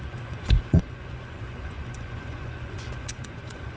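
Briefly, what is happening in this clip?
Metal parts of a Fiat 850's twin-barrel carburetor clicking and knocking as it is handled and turned over by hand.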